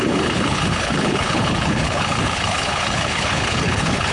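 Hawker Hurricane's Rolls-Royce Merlin V12 engine running at low power, idling steadily as the fighter taxis on grass.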